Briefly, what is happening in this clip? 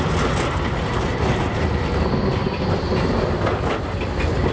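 Zürich street trams running past on their rails: a steady rumble of wheels on track with scattered clicks and a faint high whine.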